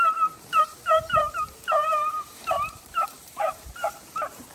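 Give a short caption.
Beagle hounds giving tongue.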